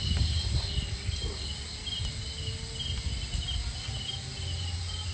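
Crickets chirping in a steady rhythm of short, high pulses, a few a second, over a low rumble.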